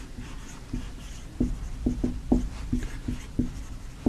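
Dry-erase marker writing on a whiteboard: a quick run of short strokes, starting about a second in, as letters are written.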